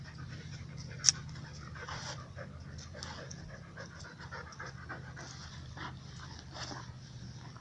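An Akita panting close by in quick, irregular breaths, with one sharp click about a second in.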